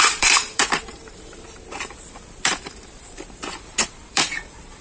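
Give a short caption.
Plastic audio cassette cases clicking and clacking against each other as they are picked up and set down on a stack: irregular sharp clicks.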